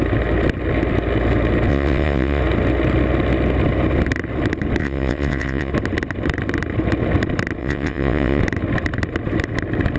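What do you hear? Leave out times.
Classic scooter engine running steadily under way on a gravel road, mixed with wind on the microphone and the rattle and knocks of gravel and bumps under the wheels.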